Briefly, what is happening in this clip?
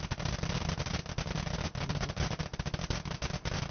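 Ground firework fountain from the 'Fountain show-off' 03062 set burning: a steady hiss packed with dense crackling, many rapid sharp pops from crackling stars. It begins with a few scattered pops.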